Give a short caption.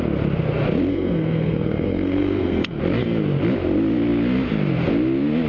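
Kawasaki KX450F's single-cylinder four-stroke engine revving up and falling off again and again as the rider works the throttle and gears along a dirt track, heard from a helmet-mounted camera.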